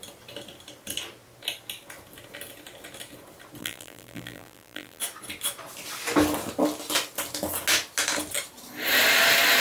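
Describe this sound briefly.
Clicks and knocks of a screwdriver and hands working on a plastic bathroom exhaust fan housing.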